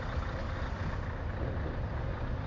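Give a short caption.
Scania V8 diesel trucks driving past close by.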